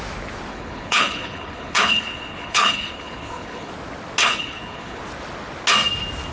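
Hammer blows on metal, six strikes at uneven intervals, each with a short metallic ring.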